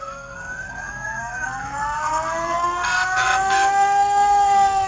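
Several fire truck sirens wailing at once, their pitches rising and falling out of step with each other and growing louder, with three short blasts about three seconds in.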